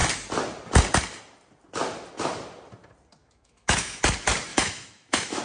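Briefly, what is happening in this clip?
A pistol-caliber carbine firing a course of fire.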